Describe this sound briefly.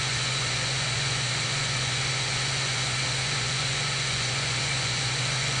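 Cirrus SR22's six-cylinder piston engine and propeller droning steadily in cruise flight, with a low hum and a constant rush of air over it.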